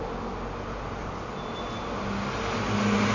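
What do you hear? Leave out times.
Tram running along the track.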